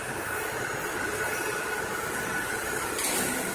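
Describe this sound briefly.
Automatic continuous frying line running: steady machinery noise from its conveyors and motors, with a constant whine and hiss.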